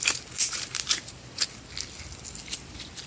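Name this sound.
slime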